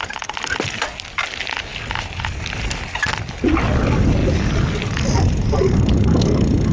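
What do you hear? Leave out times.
Bicycle ridden over pavement: tyre rolling noise and wind rumbling on the phone microphone, swelling and easing, with scattered clicks and rattles from the bike.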